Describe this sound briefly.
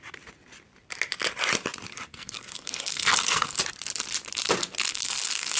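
Soap wrappers, plastic film and a cardboard soap box, crinkled and torn open by hand.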